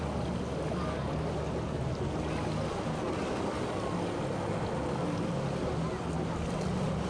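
Boat engine running steadily over the rush of waves and wind.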